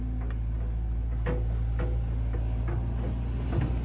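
Sumitomo SH long-reach excavator's diesel engine running with a steady low drone, with irregular short knocks and clicks from the working machine as the long arm swings out and the bucket goes into the water.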